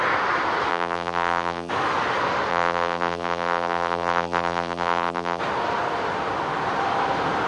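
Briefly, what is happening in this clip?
Steady outdoor noise in strong wind.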